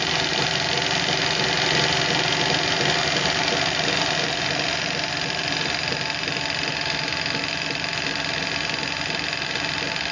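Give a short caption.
AtlasUSA AT-20U industrial automatic zigzag sewing machine running at speed, stitching a zigzag pattern through fabric.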